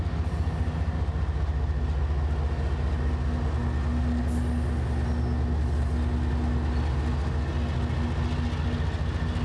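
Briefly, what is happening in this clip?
A GE ES44AC locomotive's GEVO-12 diesel working hard as a distributed power unit, passing with loud engine and wheel noise.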